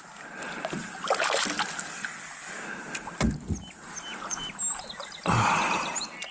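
A hooked fish splashing at the surface beside a canoe as it is brought in to be landed, with water sloshing and a couple of thumps, the loudest near the end.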